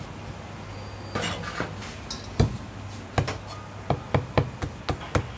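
Cleaver chopping marinated pig's ear on a thick wooden chopping block. A single chop comes about two and a half seconds in, then a quick run of chops at three or four a second.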